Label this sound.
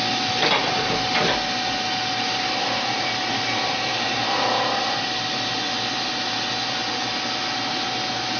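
CNC mill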